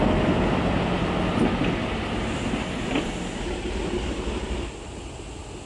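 Passenger train cars rolling past on the rails, with a couple of sharp clicks about a second and a half and three seconds in. The rumble drops off about five seconds in as the last car goes by.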